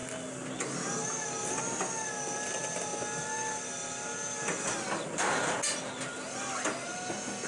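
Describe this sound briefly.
Crown stand-up electric reach truck at work.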